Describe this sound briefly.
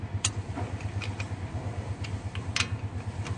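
A steady engine idling with a fast, even pulse, with scattered sharp metallic clicks of hand tools against engine parts.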